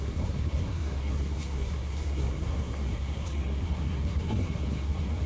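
IRONMAN Air Champ Pro 12V portable air compressor running with a steady low hum while inflating a tyre, with a single click about four and a half seconds in.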